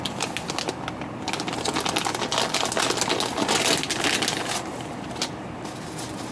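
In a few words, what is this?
plastic bag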